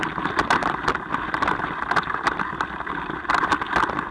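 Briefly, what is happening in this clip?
On-board ride noise of a mountain bike on a gravel track: the tyres crunch over loose gravel under a steady rumble, with frequent small clicks and knocks as the bike rattles over the stones.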